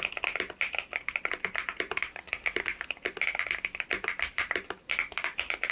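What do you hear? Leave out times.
Continuous typing on a Monsgeek M1 mechanical keyboard with stock, factory-lubed KiiBOOM Topaz polycarbonate switches, a polycarbonate plate, lubed stabilizers and XDA-profile keycaps.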